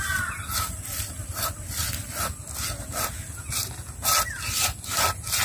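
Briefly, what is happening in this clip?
Crows cawing in three runs of three or four caws each, over scattered sharp clicks and knocks from a hilsa fish being cut by hand.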